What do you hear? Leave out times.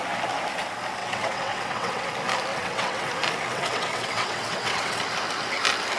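HO scale model train rolling past, a steady rolling hiss with irregular light clicks of the wheels on the track.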